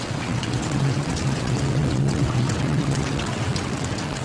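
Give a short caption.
Steady rain falling.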